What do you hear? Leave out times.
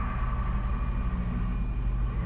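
Truck backup alarm beeping at an even pace over a truck engine running.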